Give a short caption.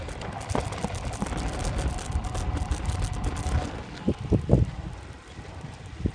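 Wind noise buffeting the microphone of a camera riding on a road bicycle, coming in low gusts, over steady road and tyre noise.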